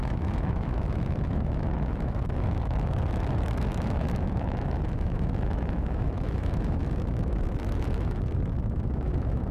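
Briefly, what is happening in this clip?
Delta IV rocket's RS-68 main engine and strap-on solid rocket motors in ascent, a loud, steady deep rumble heard from about a mile and a half away.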